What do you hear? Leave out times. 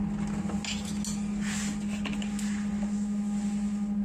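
Light clinks and taps of a spoon against a steel mixing bowl as spices and chopped herbs are added, a handful of separate strikes, over a steady low hum.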